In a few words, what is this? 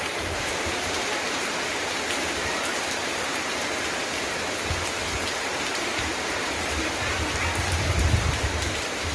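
rain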